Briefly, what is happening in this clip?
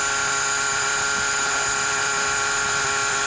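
Small two-stroke nitro glow engine of an RC buggy.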